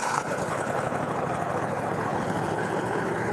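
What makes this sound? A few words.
sawmill engine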